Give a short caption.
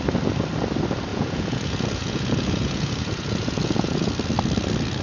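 De Havilland Tiger Moth biplane in cruising flight: steady drone of its four-cylinder inverted inline engine and propeller, mixed with wind rushing through the open cockpit.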